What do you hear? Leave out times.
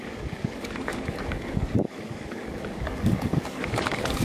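Mountain bike ridden over a rough dirt track: tyres running on the dirt and the bike rattling with many small knocks over the bumps, with wind buffeting the microphone.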